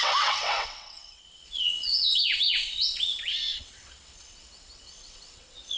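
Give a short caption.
A series of wild bird calls.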